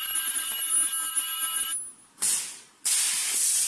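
High-frequency blister sealing machine working. A steady high-pitched whine of several tones stops about two seconds in. Then come two sharp hisses of released compressed air, the second one longer.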